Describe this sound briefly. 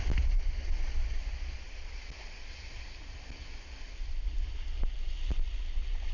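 Class 2 whitewater rapids rushing and splashing around a kayak, with wind buffeting the camera microphone in a heavy low rumble. A few sharp splashes stand out.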